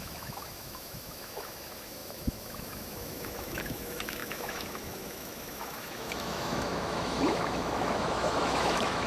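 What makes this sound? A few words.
truck engine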